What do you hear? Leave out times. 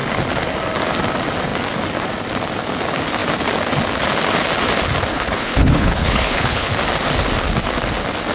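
Steady rain falling and pattering on the ground and surfaces.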